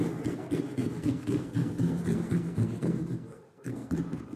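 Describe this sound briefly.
A small knife sawing back and forth through a pumpkin's rind and flesh.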